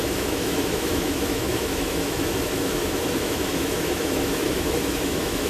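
Steady rush of Chippewa Creek flowing over rocks, an even, unbroken noise.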